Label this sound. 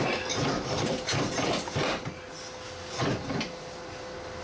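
metal knocking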